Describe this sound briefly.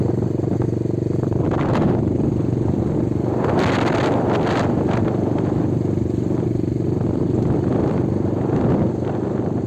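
Small motorcycle engine running steadily while riding along, with road and wind noise rushing louder several times.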